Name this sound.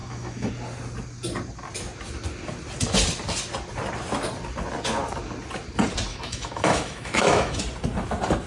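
packaging handling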